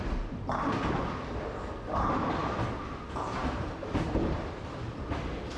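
Bowling alley lane noise: heavy thuds and knocks of balls and pins, with the rumble of balls rolling, in a large echoing hall. A sharp thud lands right at the start.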